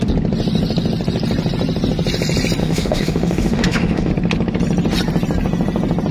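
A small engine running steadily, its rapid even pulsing heard throughout, with a few faint clicks over it.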